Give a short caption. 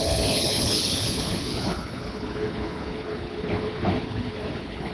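Odakyu 8000 series chopper-control electric train pulling out: loud wheel-on-rail rolling noise with clicks from the rail joints as the last cars pass.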